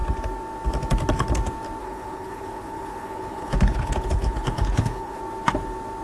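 Typing on a computer keyboard in two quick bursts of keystrokes, the second starting about three and a half seconds in, then a single keystroke about five and a half seconds in. A faint steady tone hums underneath.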